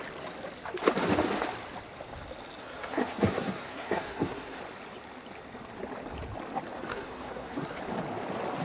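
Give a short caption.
Sea swell washing against rocks: a steady rush of water with several louder surges as waves break and splash.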